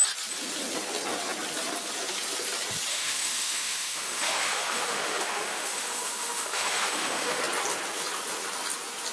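Heavy rain, a steady downpour hiss, with a brief sharp crack right at the start.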